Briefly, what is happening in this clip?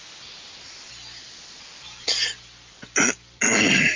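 A man coughing and clearing his throat.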